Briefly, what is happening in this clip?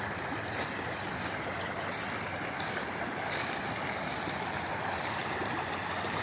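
Shallow stream flowing steadily, an even rush of water.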